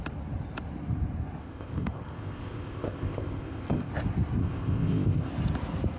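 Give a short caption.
Ford Crown Victoria Police Interceptor's 4.6-litre V8 idling steadily, with footsteps on the asphalt beside it. A few light clicks.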